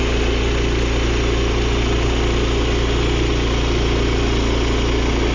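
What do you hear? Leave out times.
Woodland Mills HM122 portable bandsaw mill running as its blade is pushed through a pine log, its small gasoline engine running steadily.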